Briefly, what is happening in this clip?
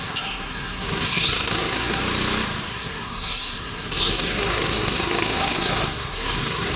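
Go-kart engine at racing speed, heard from on board. The revs rise and fall over and over, dipping briefly as the throttle is lifted for the corners.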